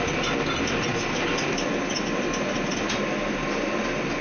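A big lathe running slowly, spinning a heavy crusher-shaft coupling in its chuck: a steady mechanical rumble and hum with a few faint ticks. The coupling is being turned so its runout can be checked with a dial indicator before cutting.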